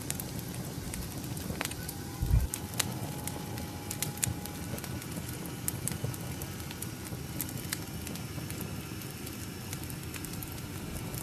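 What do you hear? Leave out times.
Wood fire burning in a small fire pit, with a steady low rush and sharp crackles and pops scattered throughout.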